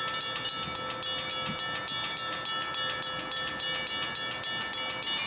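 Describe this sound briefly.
Safetran railroad-crossing bell ringing steadily with a rapid, even strike, the warning that a train is approaching or occupying the crossing.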